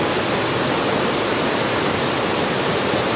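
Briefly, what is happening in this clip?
Small waterfall cascading over rocks into a pool: a steady rush of water.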